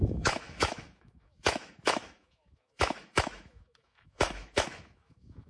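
Pistol shots: eight sharp reports fired in four quick pairs, each pair about a third of a second apart, with a little over a second between pairs.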